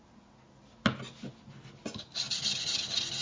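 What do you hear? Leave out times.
Sugimoto Japanese kitchen knife being sharpened on a wet 500-grit Shapton Glass whetstone: runs of fast back-and-forth rasping strokes of steel on stone, broken by short pauses, with a few sharp clicks.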